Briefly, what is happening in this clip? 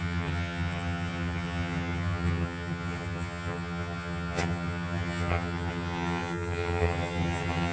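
A steady low mechanical hum, like a motor running, with a few sharp metallic clicks of pliers working the retaining clips off a tractor engine's rocker arm shaft.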